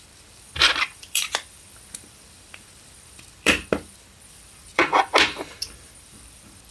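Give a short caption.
A few sharp clicks and knocks, spread out, from a small round tin of lip product being handled and its lid worked.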